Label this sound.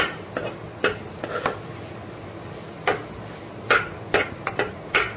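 spatula in pan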